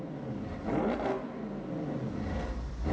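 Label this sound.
car exhaust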